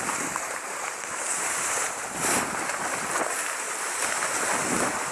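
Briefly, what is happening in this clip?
Wind buffeting the microphone, with rustling noise that swells now and then, and a few short sharp clicks.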